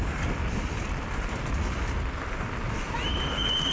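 Mountain bike rolling fast over cobblestones: a dense, steady rattle and rumble from the tyres and bike, with wind on the helmet-mounted camera. A high steady tone begins about three seconds in and is held to the end.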